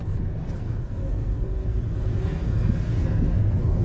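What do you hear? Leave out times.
Steady low rumble of a car's engine and road noise, heard inside the cabin while driving.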